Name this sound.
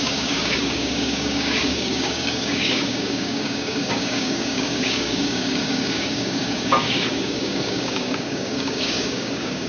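frying food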